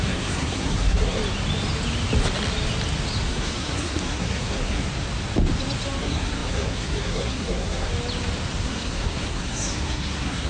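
Outdoor ambience: a steady low rumble with faint bird calls, and a single short knock a little before the middle.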